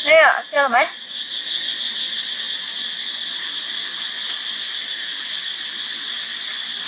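A steady, high insect chorus drones throughout. In the first second, two short, high-pitched calls rise and fall in pitch; they are the loudest sounds.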